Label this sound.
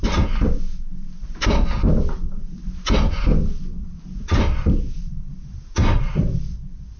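weight training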